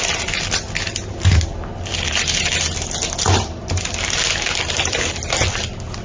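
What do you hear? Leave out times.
Plastic bags and paper packets crinkling as they are handled and lifted out of a cardboard box.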